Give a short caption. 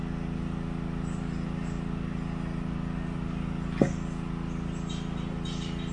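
A steady low hum with several steady tones underneath.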